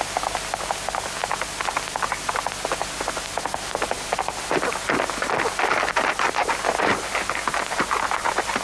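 A galloping horse's hooves on a dirt road: a quick, irregular run of hoofbeats, growing louder about halfway through.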